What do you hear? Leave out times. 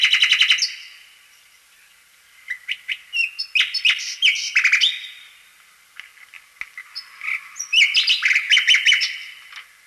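A bird singing.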